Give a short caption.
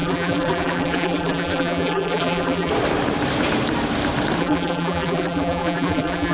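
Cabin noise inside a JNR-era KiHa 40-series diesel railcar under way.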